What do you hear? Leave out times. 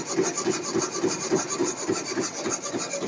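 Shuttleless rapier loom with a dobby, running at speed while weaving cotton cloth.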